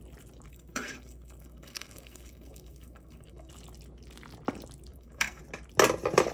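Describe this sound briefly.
Metal ladle clinking against a stainless steel pot and a ceramic bowl while beef meatballs are dished up.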